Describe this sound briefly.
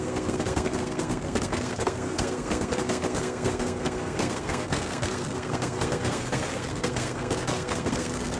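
Airboat engine and propeller running at speed, a loud steady drone.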